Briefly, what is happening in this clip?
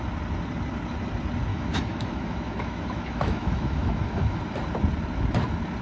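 Mack LEU garbage truck idling, with trash cans knocking and banging as they are emptied by hand into its Curotto-Can hopper.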